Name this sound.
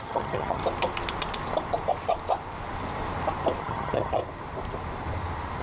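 chicken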